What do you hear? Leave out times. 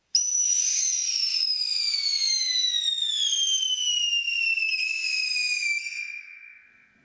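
Whistling firework going off inside a large corrugated metal culvert pipe.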